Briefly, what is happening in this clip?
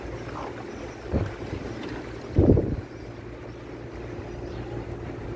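Strong sandstorm wind blowing steadily over the microphone and building in strength.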